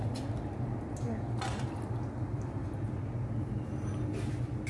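A metal spatula knocks once, sharply, against a stainless steel wok about one and a half seconds in, as it works the braised whole chicken; a steady low hum runs underneath.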